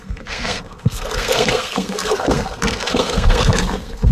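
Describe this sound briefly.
A hooked bream splashing and thrashing at the surface beside a small aluminium boat, with irregular splashes and several knocks and thumps against the boat as it is brought in.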